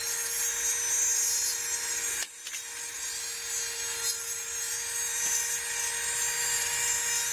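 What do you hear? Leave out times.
Dremel rotary tool with a diamond bit spinning up and grinding into a broken bolt.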